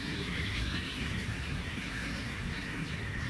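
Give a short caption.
Several wild birds singing and chirping, many short high calls over steady low background noise.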